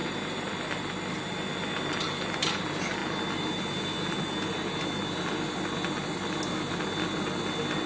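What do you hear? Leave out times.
Gas stove burner running steadily under a pan of heating oil, making an even rushing noise.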